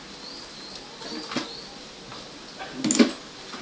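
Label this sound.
sewing machine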